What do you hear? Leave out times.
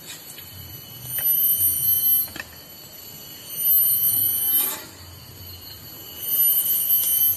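Forest insects calling.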